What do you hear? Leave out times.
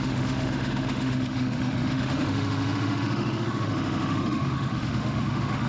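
Custom 1970 Chevrolet Chevelle SS convertible's engine idling steadily, its pitch lifting briefly a few times with light throttle.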